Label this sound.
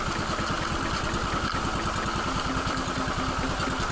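boat engine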